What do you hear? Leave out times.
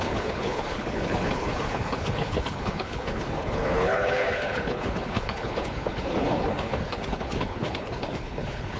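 Durango & Silverton narrow-gauge passenger coaches rolling past close by: a steady rumble with the clickety-clack of wheels over rail joints.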